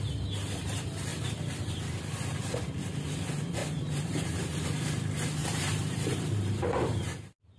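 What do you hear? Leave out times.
Kitchen work sounds: sharp knocks and clatter of utensils at irregular intervals over a steady hiss. After a sudden cut, a lower steady hum, with a short bird-like call and faint chirps in the background.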